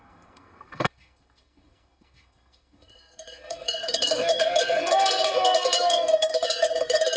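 A telephone handset clacks once as it is put down, then, about three and a half seconds in, many sheep bells start clanging and ringing loudly, with a sheep bleating among them.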